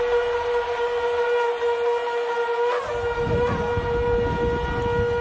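One long, steady horn note held without a break, over low crowd noise, with a few brief shouts about two and a half seconds in.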